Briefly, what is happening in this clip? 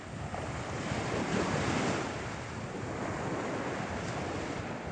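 Ocean surf washing onto a sandy beach.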